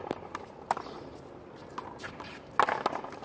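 Sharp smacks of solid paddles hitting a rubber ball and the ball hitting the wall in a one-wall paddleball rally: a quick cluster at the start, two single cracks in the next second and a half, and another cluster about two and a half seconds in.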